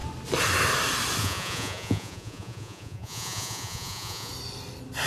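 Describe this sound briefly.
A man breathing heavily in three long, noisy breaths.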